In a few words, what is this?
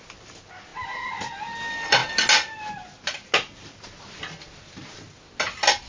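rooster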